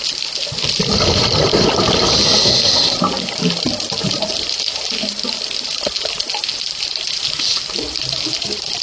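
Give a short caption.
Scuba diver breathing through a regulator, heard underwater.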